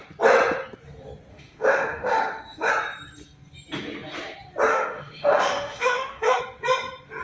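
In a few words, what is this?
dog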